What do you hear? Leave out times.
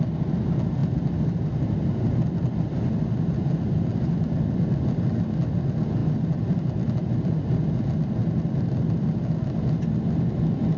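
Steady low rumble of a Boeing 777's jet engines and airflow as heard inside the passenger cabin during the climb after takeoff.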